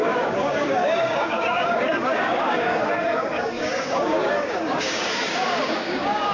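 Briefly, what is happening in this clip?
A group of miners talking over one another in a steady babble of men's voices.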